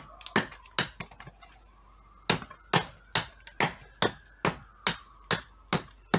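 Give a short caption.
Nessmuk-style knife chopping into a thin stick of wood against a wooden block.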